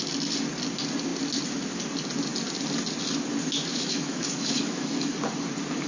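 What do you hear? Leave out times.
Dovo Best Quality 6/8 straight razor cutting lathered beard stubble: many short, crisp scraping strokes, some in quick runs, others singly, over a faint steady hum.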